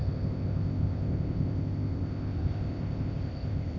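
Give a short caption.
Heavy diesel engines of a Terex TS-14 scraper and a Cat D6H crawler dozer running steadily.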